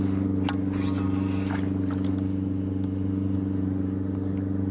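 Steady engine drone held at one even pitch, with two sharp clicks, one about a second in and one near the end.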